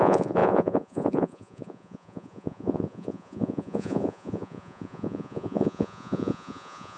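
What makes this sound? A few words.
wind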